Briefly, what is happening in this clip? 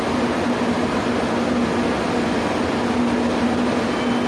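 JR Kyushu 883 series electric train standing at the platform with its onboard equipment running: a steady hum with one held tone.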